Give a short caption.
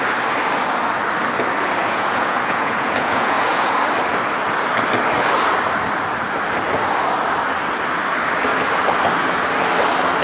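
Steady road traffic noise from cars passing on the bridge roadway.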